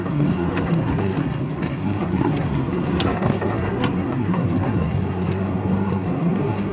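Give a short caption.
Auto-rickshaw engine running steadily as the three-wheeler drives, heard from inside its open cabin, with scattered clicks and knocks over the drone.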